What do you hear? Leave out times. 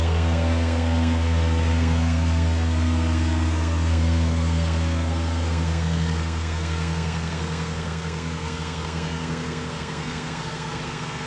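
Small leisure hovercraft's engine and fan running steadily.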